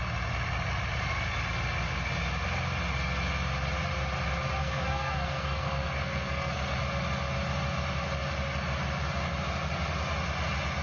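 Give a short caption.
Diesel tractor engines running steadily under heavy load, hauling a trolley piled high with sugarcane. The painted lead tractor puffs black exhaust smoke.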